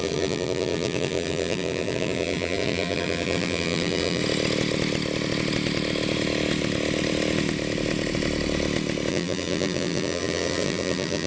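Stihl 041AV Super two-stroke chainsaw running steadily and evenly, sounding in good health.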